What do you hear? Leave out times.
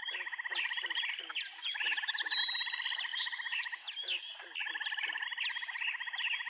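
A chorus of frogs calling.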